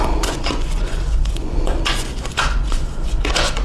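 Tarot cards being shuffled and handled: a run of irregular light clicks and snaps of card stock.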